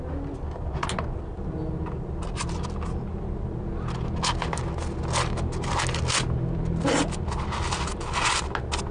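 Tissue-paper stuffing rustling and crinkling as it is pulled out of a patent-leather shoe, in a string of short crackles, most of them in the second half.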